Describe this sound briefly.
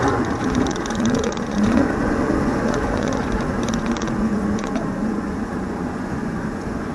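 Motorboat engines running on the water.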